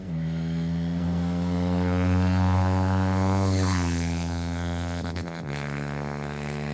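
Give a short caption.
Yamaha MT-15's single-cylinder engine through an Akrapovič full-system exhaust, accelerating hard in a fly-by. The revs climb with a drop in pitch at each upshift.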